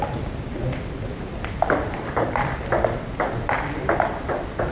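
Table tennis ball bouncing on the table and being struck by bats: a quick run of about a dozen sharp pings, roughly three a second, starting a little under two seconds in.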